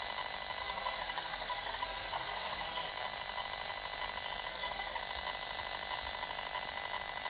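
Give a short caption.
Radio static hiss from a software-defined radio receiver (RTL2832U tuner running SDR Touch) demodulating AM on an empty airband channel.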